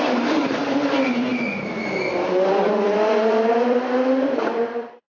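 Rally car engine passing a spectator stage: the pitch sinks slightly as it slows, then climbs steadily as it accelerates away. A single sharp pop comes near the end, and the sound cuts off suddenly just before the end.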